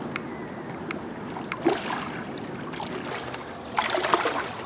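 Seawater lapping and sloshing against the concrete pier steps, with louder splashes about two seconds in and again about four seconds in. Scattered sharp ticks sound over it.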